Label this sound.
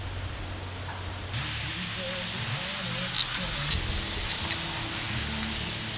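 garden hose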